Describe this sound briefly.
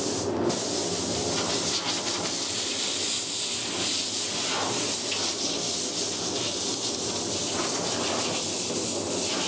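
Hand sanding of a cured polyester resin and glass-mat repair on a bonnet edge, quick back-and-forth rubbing strokes.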